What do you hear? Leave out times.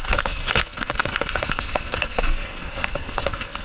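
A GoPro action camera rattling in its mount as a mountain bike rolls fast over a bumpy dirt trail.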